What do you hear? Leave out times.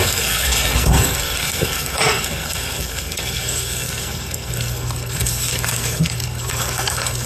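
Chicken in a creamy soup-and-milk sauce sizzling in a skillet while a silicone spatula stirs it, with a few knocks.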